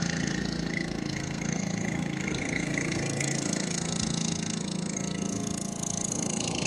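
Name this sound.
boat engine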